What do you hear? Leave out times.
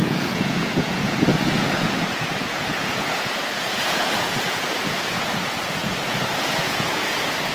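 Small Gulf of Mexico waves washing onto a sandy shore, a steady hiss of surf.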